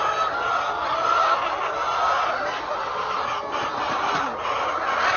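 A crowded flock of hens clucking and calling together: a dense, steady chatter of many overlapping voices.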